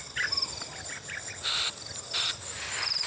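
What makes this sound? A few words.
insects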